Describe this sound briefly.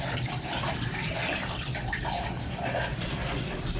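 Kitchen handling sounds of a raw whole chicken in a stainless steel bowl: scattered light clicks and taps against the steel, and liquid marinade being poured and splashing over the chicken.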